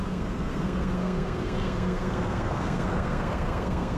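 Steady street traffic noise with a low, even engine hum from a vehicle running nearby.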